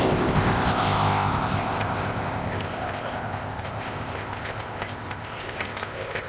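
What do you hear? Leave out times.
A car passing along the street.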